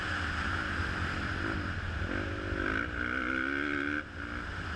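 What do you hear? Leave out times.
Motocross bike engine under hard throttle.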